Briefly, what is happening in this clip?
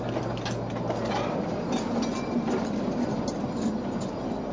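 Running noise of a narrow-gauge toy train heard from on board, with the wheels clicking over the rail joints. After a cut, a ZDM3 narrow-gauge diesel locomotive approaches with its engine running.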